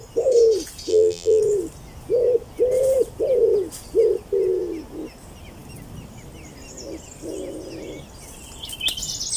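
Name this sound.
bird nestlings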